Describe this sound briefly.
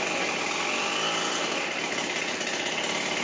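Early-1960s David Bradley gear-drive two-stroke chainsaw engine running steadily under load, spinning a blender jar through an angle-grinder gearhead and blending its contents, with a high whine that wavers slightly in pitch.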